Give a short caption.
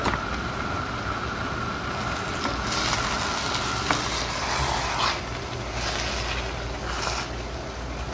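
Pot of rice and grape leaves simmering with a low sizzle.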